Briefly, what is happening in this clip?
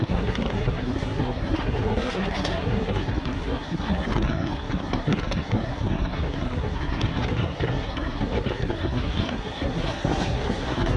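An express train running at speed on LHB coaches, heard from the open coach doorway: loud steady wheel-and-rail running noise with heavy wind buffeting on the microphone.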